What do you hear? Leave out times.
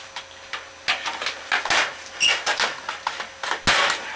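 Irregular knocks, clicks and scraping from a chimney inspection camera and its cable rubbing and bumping against the corrugated walls of a flue liner as it is lowered.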